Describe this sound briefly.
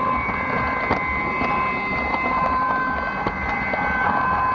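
Battery-powered toy train running along its track.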